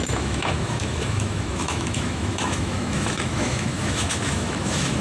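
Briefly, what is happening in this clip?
Scattered light clicks and taps, about ten, spaced unevenly.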